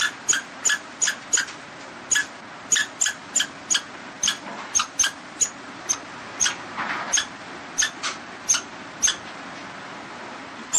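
Squirrel giving a run of short, sharp, high chirping calls, about two a second at uneven spacing, over a faint steady hiss. Near the end comes a longer, louder burst of rapid calls.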